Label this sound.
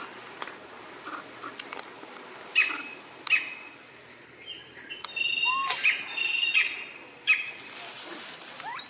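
bird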